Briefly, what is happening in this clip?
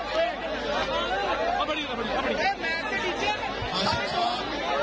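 Crowd of men talking over one another, a steady, dense chatter of many voices with no single speaker standing out.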